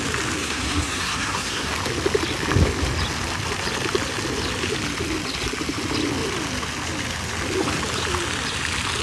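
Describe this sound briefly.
Steady trickling of running water, with short low bird calls repeating throughout.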